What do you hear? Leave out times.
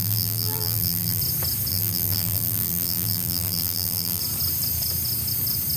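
A chorus of night insects keeps up a steady, fast-pulsing high trill.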